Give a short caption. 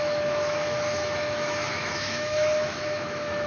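Kärcher wet-and-dry vacuum cleaner running with a steady whine as its hose sucks up putty debris along the base of the wall.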